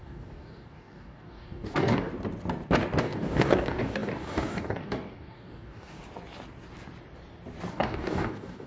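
Small objects being handled and set down on a wooden desk: a run of knocks and rattles starting about one and a half seconds in and lasting a few seconds, then a shorter cluster near the end.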